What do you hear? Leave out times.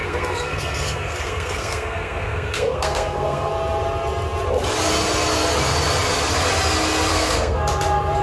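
Electric motors of a Huina radio-controlled toy excavator whirring as it works its boom and bucket, the pitch stepping as each motion starts and stops.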